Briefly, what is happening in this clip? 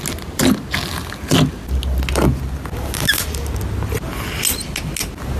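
Clear glitter slime squeezed and pinched between fingers, giving irregular sticky clicks and pops.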